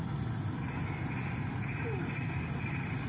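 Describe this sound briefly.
Steady, high-pitched insect chorus of cicadas or crickets, with a pulsing insect call joining in for a few stretches.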